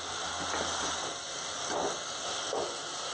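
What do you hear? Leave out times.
Chopped tomatoes and small onions frying in sesame oil in a nonstick pot: a steady sizzle, with scattered scrapes and knocks as a plastic slotted spatula stirs them.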